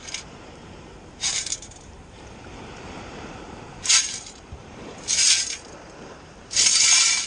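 Long-handled sand scoop being shaken in shallow water to sift a dug hole: five short bursts of rattling and splashing, the longest near the end.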